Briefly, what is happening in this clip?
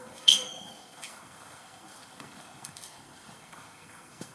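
Table tennis rallies: the ball clicks sharply off bats and table in quick strokes.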